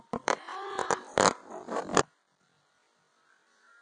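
Loud rubbing, bumping and scraping of a phone camera being handled with fingers against the microphone, a run of irregular knocks that cuts off abruptly about two seconds in.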